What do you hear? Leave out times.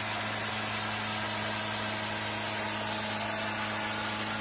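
Mahindra Arjun and Preet tractor diesel engines running hard under load in a tug of war, a loud, steady drone that holds its pitch throughout, with crowd voices mixed in.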